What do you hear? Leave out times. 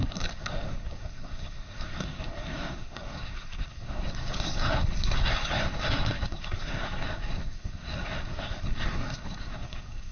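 Scattered clicks, rubs and scrapes of hands unhooking a freshly caught mackerel and its metal lure aboard a kayak, over a steady low rumble of water against the boat.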